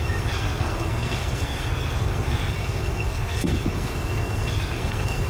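Outdoor ambience: a low steady rumble under a thin, steady high tone, with faint short chirps recurring throughout. One sharp click sounds a little past the middle.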